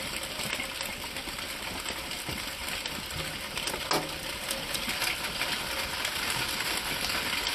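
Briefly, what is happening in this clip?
Rain and hail falling, a steady hiss that slowly grows louder, broken by sharp cracks of single hailstones striking: two early on.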